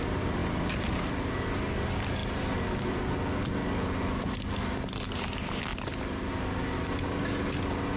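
Plastic bags and bottles crackling and rustling as a gloved hand rummages through rubbish in a metal skip bin, with a cluster of clicks about halfway through, over a steady low mechanical hum.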